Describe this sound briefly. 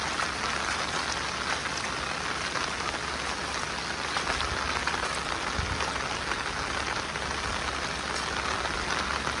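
Steady monsoon rain falling, an even, unbroken patter.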